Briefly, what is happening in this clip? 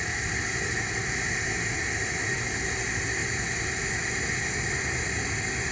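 TIG welding arc on 2-inch schedule 10 stainless steel pipe, burning with a steady, even hiss as the root pass is tied in.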